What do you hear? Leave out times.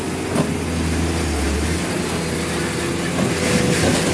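Komatsu PC210 hydraulic excavator's diesel engine running under digging load, its pitch shifting as the hydraulics work.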